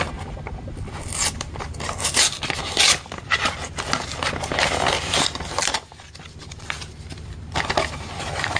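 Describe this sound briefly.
Cardboard Vinylmation blind box being torn open and handled by hand: irregular ripping, scraping and clicking of card.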